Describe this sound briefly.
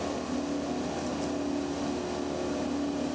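Multiple tie tamper (railway track tamping machine) running at a standstill: a continuous, even machine drone with a steady hum, and no tamping strokes or knocks.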